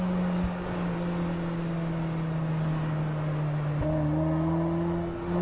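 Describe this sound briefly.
First-generation Mazda Roadster's four-cylinder engine driven hard on a circuit, heard from the open cockpit with wind noise.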